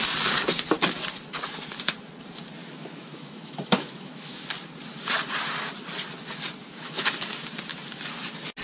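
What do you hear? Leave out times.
Plastic wrapping and a cardboard box being handled during unboxing: irregular crinkling and rustling with scattered sharp clicks and knocks.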